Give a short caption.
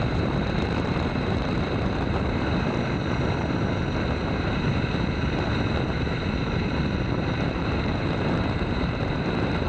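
Small RC model airplane's motor and propeller running steadily in flight, picked up by the onboard camera, with a constant high whine over the rush of air.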